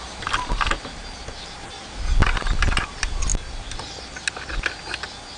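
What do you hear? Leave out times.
Scattered metallic clinks and clicks of steel bolts and hand tools while the Allen-head bolts of a scooter's CVT cover are fitted and driven in with a 5 mm Allen socket.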